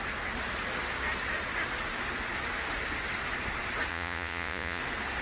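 Steady rush of a shallow stream's water spilling over a small weir, with wind rumbling on the microphone. A few brief, faint calls stand out now and then.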